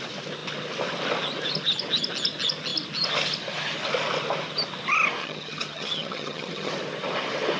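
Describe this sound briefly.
Waterhole ambience: African elephants wading and stepping through mud and shallow water, with splashing and sloshing.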